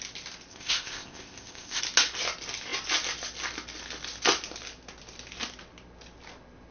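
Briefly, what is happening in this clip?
Foil trading-card pack wrapper being torn open and crinkled by hand.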